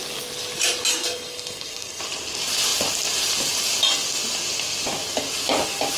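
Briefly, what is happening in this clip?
Chopped onions frying in hot oil with fennel seeds and curry leaves in a stainless steel pot, with a steady sizzle.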